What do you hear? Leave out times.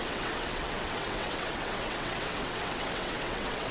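Steady rain: a dense, even patter of countless small drop hits.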